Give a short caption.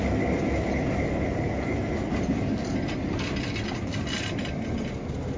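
EMD FP7 diesel locomotive running close by.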